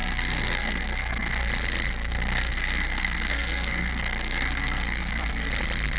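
Jet ski engine running steadily while under way, loud, with a constant high whine.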